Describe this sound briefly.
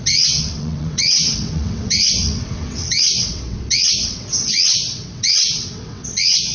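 Fischer's lovebird chattering loudly and without a break.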